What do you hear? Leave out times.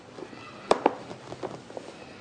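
Hard plastic parts of a small turtle tank being handled and fitted by hand: scattered light clicks and taps.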